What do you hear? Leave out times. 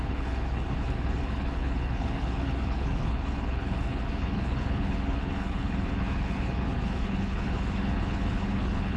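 Steady drone of a DFSK Unimo light truck's 1357 cc diesel engine with road and tyre noise, heard from inside the cab while cruising at about 70 km/h and slowly gaining speed.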